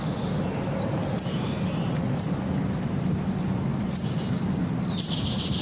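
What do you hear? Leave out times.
Birds chirping.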